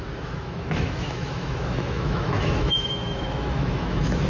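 Handheld phone recording moving through an empty house with hard floors: footsteps and handling knocks over a continuous low rumble, with a sharp knock about a second in.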